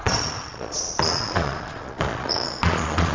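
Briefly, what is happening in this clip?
A basketball being dribbled hard on a hardwood court.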